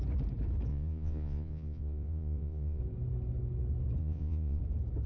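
A 4x4 driving along a rough dirt trail: a loud, steady rumble of engine and tyres over the dirt, with scattered knocks and rattles from the bumpy surface.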